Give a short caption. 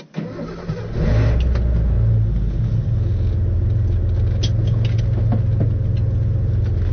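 Inside the cabin of a Datsun 280Z: a few light clicks.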